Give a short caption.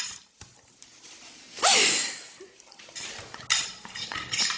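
Cutlery clinking against dishes in scattered bursts, as food is eaten from a plate.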